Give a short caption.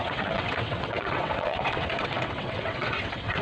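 A plastic bowl knocking and scraping against a plastic bucket as it is handled: a run of irregular sharp clicks and short scrapes.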